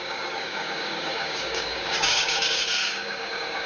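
Homemade rotational casting machine turning on a worm-gear reducer with a chain drive: a steady running hum with rasping, scraping squeaks that come and go, the longest about a second. The squeak comes from slight misalignment in its self-centering bearings, with the whole weight of the frame carried on the reducer's output shaft and no second support.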